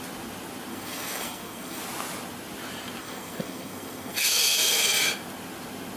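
A man's short, loud breath close to the microphone, lasting just under a second a little past the middle. Faint steady hiss lies under the rest.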